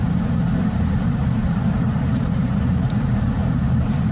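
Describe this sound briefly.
Steady low rumbling hum of machinery, with a few faint ticks.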